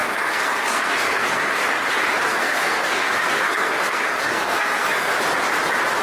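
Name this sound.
crowd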